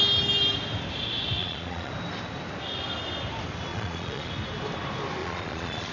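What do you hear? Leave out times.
Busy city street traffic with engines running and repeated vehicle horn honks: several short toots.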